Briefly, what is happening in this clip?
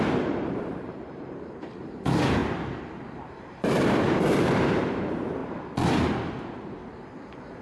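Iron Man Singularity 24-shot 500-gram fireworks cake firing.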